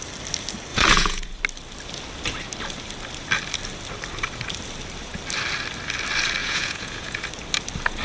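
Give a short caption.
Band-powered speargun fired underwater.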